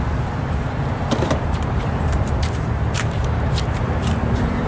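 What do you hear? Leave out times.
A steady low outdoor rumble.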